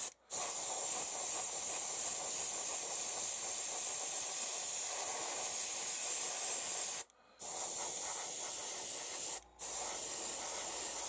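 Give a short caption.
Gravity-feed airbrush spraying paint.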